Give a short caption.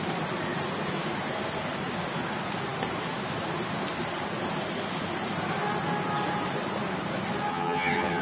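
Insects droning in a steady, high-pitched chorus.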